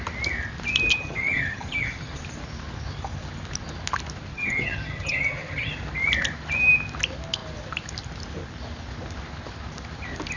Soundscapes > Nature
Rain falling into a puddle and birds in the background
Recorded with a Rode NTG microphone in my backyard during a light drizzle
argentina, birds, lluvia, pajaros, rain